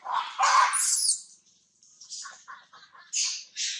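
Baby long-tailed macaque crying: a loud squealing cry of about a second, then a quick run of short chirps and two sharp high squeaks near the end.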